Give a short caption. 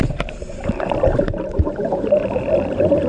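Water sound picked up by a diver's camera in an underwater housing.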